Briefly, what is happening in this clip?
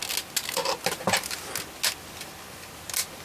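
Lego Technic plastic parts clicking and rattling as beams, pins and gears are handled and pressed together; faint, irregular clicks.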